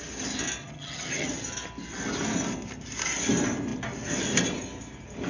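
Sheet-metal parts inside a homemade corn sheller being handled and shifted, with uneven metal scraping and rubbing and a few light clicks.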